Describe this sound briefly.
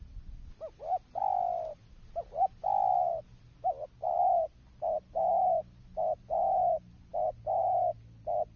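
Spotted dove cooing its territorial call at a rival.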